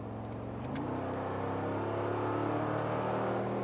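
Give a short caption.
Mercedes-AMG G63's twin-turbo V8 heard from inside the cabin at motorway speed: a steady engine hum.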